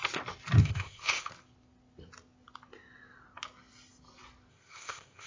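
Paper page of a paperback book being turned by hand: a quick run of papery rustles and clicks with a soft thump about half a second in. Then only faint scattered ticks and a brief rustle of fingers on the paper near the end.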